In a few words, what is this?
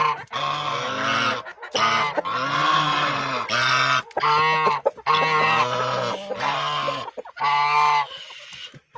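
goose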